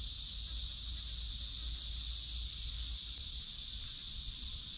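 Steady, high-pitched drone of a chorus of cicadas (kuliglig), unbroken throughout, over a low rumble.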